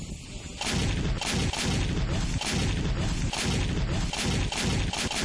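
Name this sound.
autocannon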